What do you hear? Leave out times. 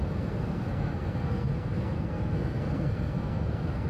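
Steady rumble of a TGV high-speed train running at speed, heard from inside the passenger coach.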